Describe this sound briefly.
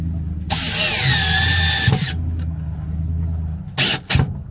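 Cordless drill driving screws through steel L-brackets into the wooden galley cabinet.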